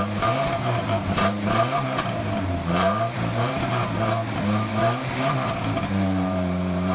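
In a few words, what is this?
car engine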